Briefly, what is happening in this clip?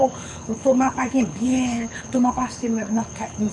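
Crickets chirping in one steady, high, unbroken trill, under voices talking throughout.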